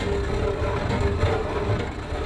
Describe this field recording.
this escalator at Victoria metro station doesn't sound very healthy. (Sony PCM D50, OKM2)